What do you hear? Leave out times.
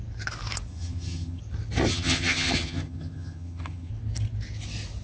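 Fingers handling a phone camera right at its microphone: scattered clicks, rubs and scrapes.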